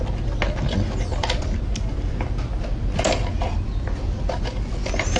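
Small plastic clicks and taps as hands work a new fuel filter into the plastic housing of a 2007 Toyota Yaris fuel pump module, trying to hook it in place. The sharper clicks come just after the start, about halfway and near the end.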